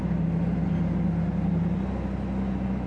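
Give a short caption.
Bobcat S185 skid steer's Kubota diesel engine running steadily.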